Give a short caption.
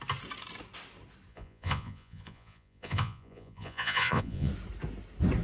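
Kitchen handling sounds: a run of irregular light knocks and taps as apple slices are picked up on a cutting board and laid in a glass bowl.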